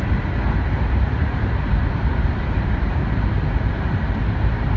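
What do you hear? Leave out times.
Interior noise of an E2 series Shinkansen running at speed.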